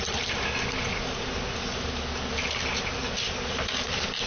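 A dog mouthing and play-biting a pet groundhog, making soft wet mouth sounds and small scattered clicks that come thicker in the second half, over a low steady hum.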